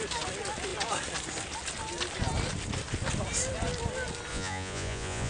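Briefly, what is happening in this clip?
Footsteps of a large pack of runners pounding along a dirt path, a dense patter of footfalls, with indistinct voices among them.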